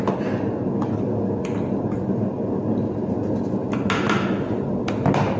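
A few light clicks and taps as a black pepper bottle and a plastic spoon are handled while seasoning, the sharpest two in the second half, over a steady low background hum.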